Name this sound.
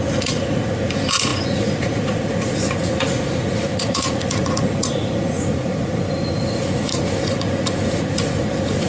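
bolt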